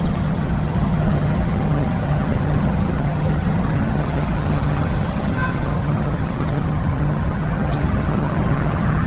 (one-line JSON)
{"title": "Trg Borisa Kidriča, Maribor, Slovenia - corners for one minute", "date": "2012-08-20 18:54:00", "description": "one minute for this corner: Trg Borisa Kidriča 6", "latitude": "46.56", "longitude": "15.66", "altitude": "275", "timezone": "Europe/Ljubljana"}